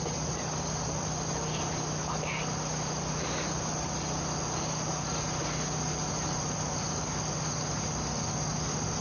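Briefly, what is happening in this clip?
Steady chorus of field insects, a continuous high-pitched trill.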